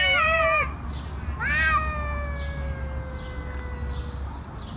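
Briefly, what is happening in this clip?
Two cats yowling at each other in a tense standoff: three long, drawn-out yowls.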